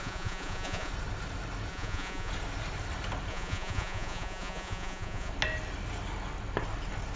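Wooden spoon stirring a bubbling coconut milk and sugar mixture in a non-stick pan, with a steady sizzle as it simmers down and thickens. Two light clicks near the middle.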